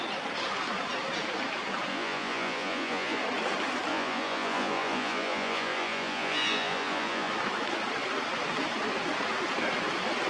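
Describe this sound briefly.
Steady rushing background noise.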